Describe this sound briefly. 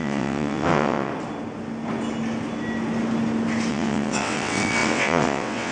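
Overhead travelling crane with a lifting magnet at work over scrap metal: the drive motors give a steady hum that starts and stops several times as the crane moves. Several short bursts of clatter come from the scrap metal handled by the magnet.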